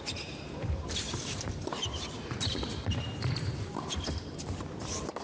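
A tennis rally on an indoor hard court: sharp pops of the ball off the rackets and its bounces on the court, with short squeaks of shoes on the surface.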